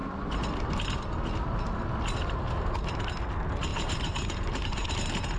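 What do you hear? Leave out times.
Bicycle ridden along a street.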